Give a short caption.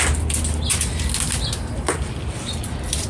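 Pruning shears snipping and gloved hands rustling among dragon fruit.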